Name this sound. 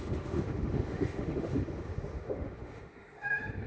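wind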